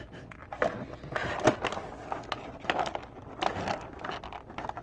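Thin clear plastic packaging crinkling and crackling in irregular snaps as hands work an action figure out of its tray.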